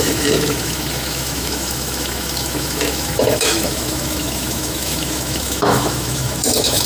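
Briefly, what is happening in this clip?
Samosas deep-frying in hot oil in a kadhai, a steady sizzle, with a metal slotted spoon clinking against the pan now and then as they are turned and lifted out.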